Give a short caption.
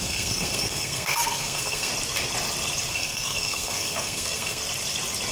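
Steady sizzle of rohu fish frying in mustard oil.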